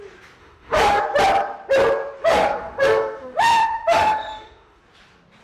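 Large dog barking about seven times in quick succession, roughly two barks a second, after a brief faint whine.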